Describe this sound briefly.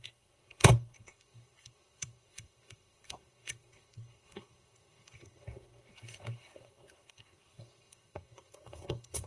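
Tweezers and fingers ticking, scraping and rubbing against the small parts of an opened Sony EX999 cassette Walkman mechanism.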